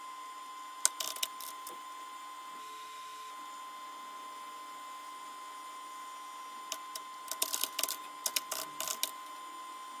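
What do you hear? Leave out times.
Keystrokes on a computer keyboard: a few isolated clicks.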